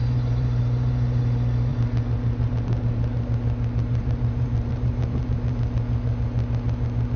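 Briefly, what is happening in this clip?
Outdoor air-conditioning condensing unit running: a steady electrical hum from the compressor under the whir of the condenser fan.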